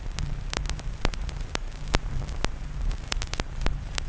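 Surface crackle of an old film soundtrack carrying no recorded sound: irregular sharp clicks and pops, about two a second, over a faint low hum and hiss.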